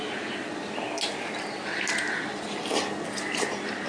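Close, wet mouth sounds of a person eating soft ripe papaya: squishy chewing and lip smacks, with a few sharp clicks, the loudest about a second in.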